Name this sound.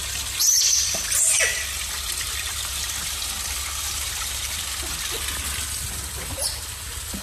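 water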